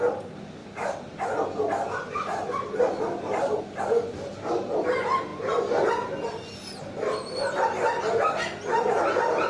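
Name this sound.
dog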